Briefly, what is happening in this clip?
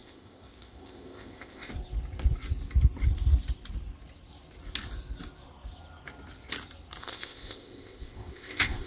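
Sporadic snaps, crackles and crunches of sticks and dry forest litter being handled.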